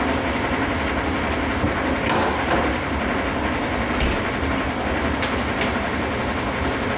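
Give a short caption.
Steady rushing kitchen background noise with a low hum, broken by a few sharp knocks and clatters.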